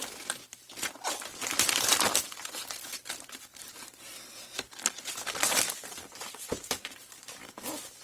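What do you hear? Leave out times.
Brown paper wrapping and clear packing tape on a box being cut and torn open, crinkling and ripping in irregular spells with a few short pauses.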